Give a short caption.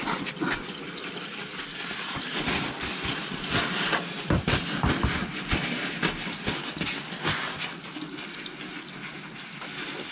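Used engine oil trickling from a motorcycle's sump and filter housing into a plastic drain bowl during an oil change.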